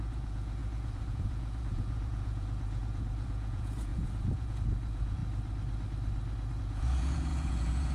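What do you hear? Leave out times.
Caterpillar hydraulic excavator's diesel engine running steadily at low revs.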